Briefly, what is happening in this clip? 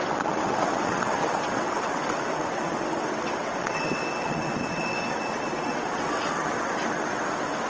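Steady city street traffic noise from passing vehicles.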